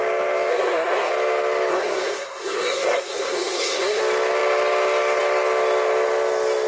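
Coal-fired steam locomotive's whistle blowing a chord of several close tones in two long blasts, broken briefly about two seconds in, with a hiss of steam underneath.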